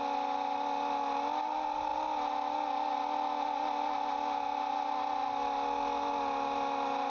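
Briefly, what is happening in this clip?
Drone's electric motors and propellers whining steadily in flight, picked up by the camera on board, a hum of several tones that shift slightly in pitch.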